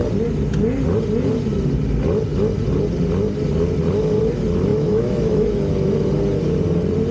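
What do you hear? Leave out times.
Kawasaki ZX-25R's 250 cc inline-four engine heard from on the bike.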